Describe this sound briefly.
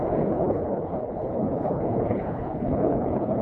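Loud, gusting rushing noise of wind buffeting the microphone, swelling and easing throughout.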